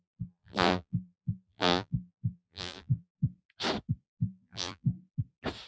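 Beatboxed imitation of a heart murmur made with the mouth into a microphone: short low thumps for the lub-dub heart sounds, each cycle carrying a breathy whoosh for the murmur. It repeats in an even rhythm about once a second, six times.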